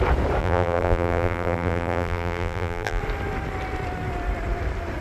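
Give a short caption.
Two 350-watt, 36-volt geared electric bicycle motors driving the rear wheel under climbing load, with a faint whine that slowly drops in pitch as the bike loses speed on the hill. Steady wind rumble on the microphone lies over it.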